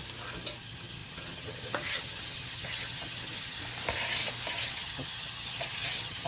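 Chopped onions sizzling steadily as they land in hot pork fat and browned drippings in a roaster pot, with a few light clicks of a fork scraping them off a plastic cutting board.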